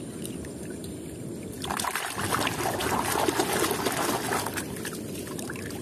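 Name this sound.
water splashing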